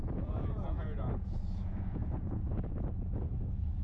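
Steady low engine and road rumble inside a moving car's cabin, with a few light knocks and brief voices or laughter in the first second or so.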